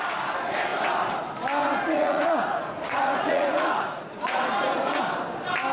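A platform crowd of railway fans shouting together in unison, a short chanted phrase repeated about three times, as a farewell to the departing last train.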